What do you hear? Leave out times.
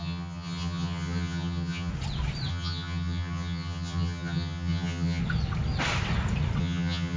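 Chickens clucking faintly in the background over a steady low rumble.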